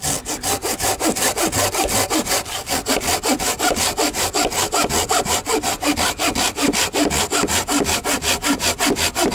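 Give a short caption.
Folding hand saw with a 25 cm fine-toothed, hardened blade cutting through a fallen branch in quick, even back-and-forth strokes.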